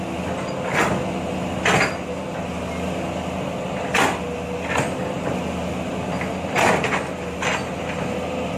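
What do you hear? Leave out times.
Long-arm excavator digging soil.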